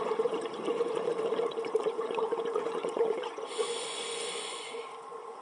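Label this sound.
scuba regulator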